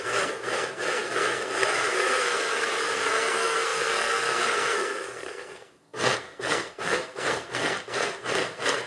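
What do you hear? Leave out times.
Countertop blender pureeing roasted potatoes with water.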